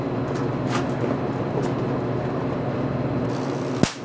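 Steady low hum and hiss of room tone, with a few faint clicks in the first two seconds.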